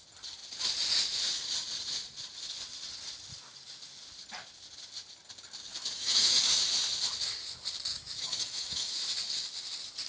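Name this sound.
dry leaves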